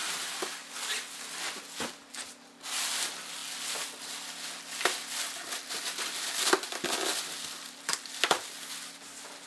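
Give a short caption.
Packaging being handled: a foam wrap sheet and plastic bag crinkling and rustling as a monitor is lifted out of its cardboard box, with about five sharp cracks along the way.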